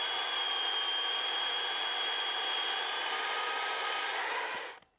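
Stihl electric chainsaw running at full speed and cutting through wood, a steady high motor whine over the chain's hiss, cutting off suddenly near the end.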